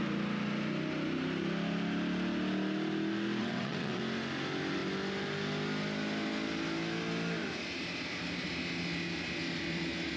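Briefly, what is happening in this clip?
C8 Corvette's LT2 6.2-litre V8, with ported and milled heads and an SS2 camshaft, running a full-throttle chassis dyno pull.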